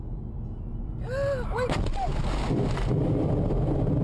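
Vehicle collision: low road rumble, then about a second in a sudden loud crash with a few short squealing tones and a sharp impact, after which a louder rumble carries on.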